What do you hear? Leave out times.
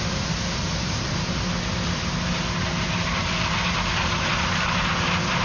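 Heavy diesel farm machinery at work in a corn harvest, running steadily. A deep engine hum sits under a dense, even mechanical noise.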